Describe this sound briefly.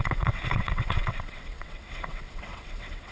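Mountain bike riding fast down a dirt singletrack, heard from a camera on the bike: a steady rush of wind on the microphone with the bike rattling and knocking over rough ground.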